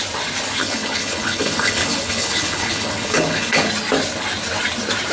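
Wooden spatula stirring and scraping thick besan roasting in ghee in a kadai, over a soft steady frying sizzle. A few sharper knocks of the spatula against the pan come about three to three and a half seconds in, one of them the loudest sound.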